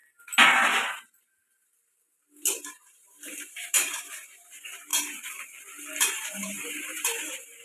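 Long steel spatula scraping and knocking against a steel kadhai as okra and onions are stirred, one stroke roughly every second from about two and a half seconds in. A single louder metal clatter about half a second in.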